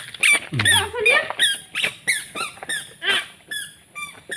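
A rapid series of very short, high-pitched squeaking peeps, each falling slightly in pitch, about two or three a second, from a small animal. The peeps grow fainter toward the end.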